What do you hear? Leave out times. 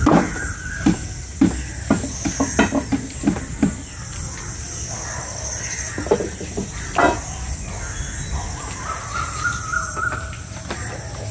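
Wooden knocks and clunks as the parts of a traditional wooden sesame oil press (chekku) are knocked loose and dismantled.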